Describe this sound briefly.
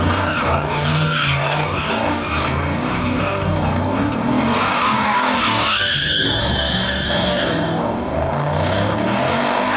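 Late-model Ford Mustang doing donuts: the engine revs up and down continuously while the rear tyres spin and skid on the pavement.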